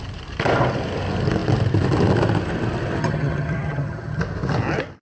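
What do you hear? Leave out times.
Skateboard on concrete.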